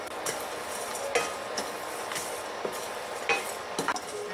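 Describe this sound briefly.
Wooden spoon stirring whole spices dry-roasting in a stainless steel pan: a faint scraping rattle of seeds, with a few sharp clicks of the spoon and spice pieces against the pan.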